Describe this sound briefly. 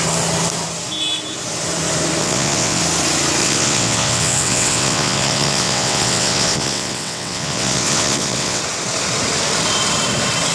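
Street traffic with a motor vehicle's engine running steadily close by.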